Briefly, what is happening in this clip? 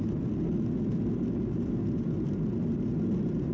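Boeing 737-800's CFM56-7B jet engines at taxi power, heard from inside the cabin as a steady, deep hum.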